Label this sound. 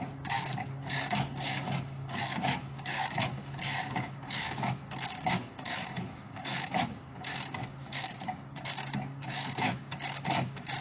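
ratchet wrench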